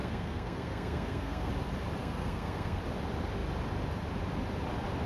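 Terrex 8x8 armoured infantry carrier vehicle driving past over gravel, its diesel engine running under a steady, heavy rush of noise.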